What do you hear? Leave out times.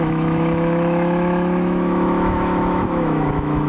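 Audi R8's V10 engine heard close up at the tailpipe through an aftermarket VelocityAP Supersport stainless-steel X-pipe exhaust, pulling and easing off on the move. Its note climbs and falls, with a sudden drop in pitch at each of several gear changes.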